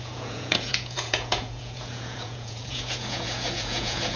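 A few light clicks, then a soft pad rubbing across a steel nail-stamping plate, building up near the end as purple polish is wiped off the plate to clean it.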